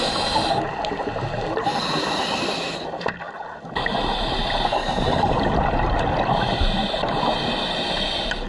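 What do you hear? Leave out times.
Underwater sound of a scuba diver breathing through a regulator: a hiss with each inhalation, four in all, alternating with the rumble and gurgle of exhaled bubbles.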